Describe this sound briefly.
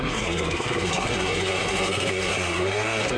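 Suzuki JR80 pit bike's small two-stroke single-cylinder engine running under throttle while riding, its pitch rising and falling with the throttle.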